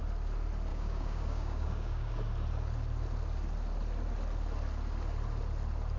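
Mercury outboard motor running steadily at low speed, a constant low hum, with the hiss of water churning in the wake.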